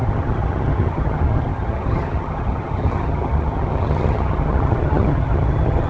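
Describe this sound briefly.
Riding noise from a Honda Vario 125 scooter on the move: a steady loud rush of wind and road noise, heaviest in the low end.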